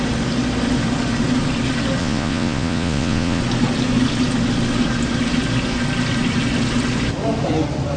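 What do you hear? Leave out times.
Steady low hum and running, trickling water from live seafood tanks' pumps and aeration, under indistinct voices.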